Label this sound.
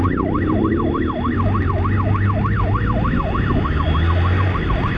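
siren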